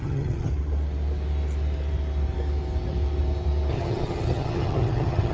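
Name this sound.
construction machinery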